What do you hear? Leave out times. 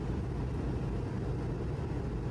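Cabin noise inside a McDonnell Douglas MD-88 as it climbs: the rear-mounted Pratt & Whitney JT8D turbofans run steadily with a low hum under a constant rush of air.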